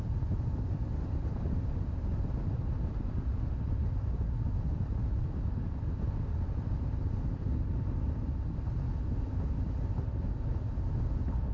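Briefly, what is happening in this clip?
Wind rushing over the microphone of a BMW GS boxer-twin motorcycle riding at a steady speed, over the low, even drone of the bike.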